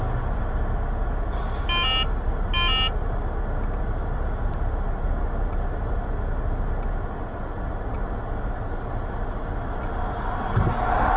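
Steady hum of cars idling in traffic, heard from inside a car, with two short car-horn beeps about one and a half and two and a half seconds in. A sharp knock comes shortly before the end, followed by a louder swell of noise.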